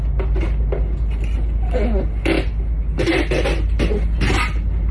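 Packing tape being pulled off a handheld tape-gun dispenser onto a cardboard box, in several short, noisy pulls. The loudest pull comes about three seconds in.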